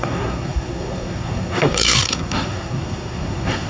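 A ratchet wrench clicking as it tightens the castle nut on an outboard's propeller shaft: a knock about two seconds in, then a short run of clicks.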